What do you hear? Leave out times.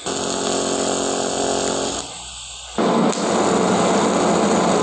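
TIG welding arc buzzing on small steel parts. It comes in three stretches with short quieter gaps between them; the last stretch is rougher and hissier.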